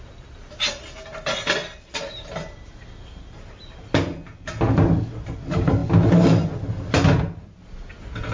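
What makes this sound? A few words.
wheelbarrow parts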